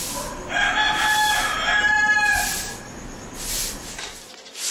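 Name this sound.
rooster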